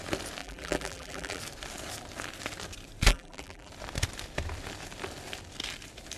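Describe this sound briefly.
Block of reformed gym chalk being crushed and crumbled by hand: steady dry crunching and crackling.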